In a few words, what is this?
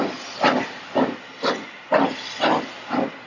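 steam locomotive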